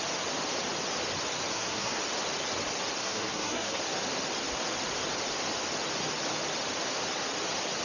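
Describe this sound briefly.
Waterfall pouring into its plunge pool: a steady, unbroken rush of falling water.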